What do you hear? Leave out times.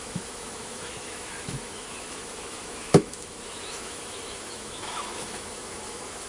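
Honeybee colony humming steadily from an opened hive. A few sharp wooden knocks from frames and the hive tool are heard over the hum.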